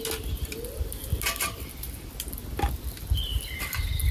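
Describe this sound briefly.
Outdoor camp sounds: scattered sharp clicks and small clinks.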